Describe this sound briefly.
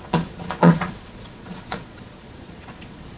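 Hands fitting wires into a small plastic terminal block on a wooden baseboard: scattered small clicks and taps.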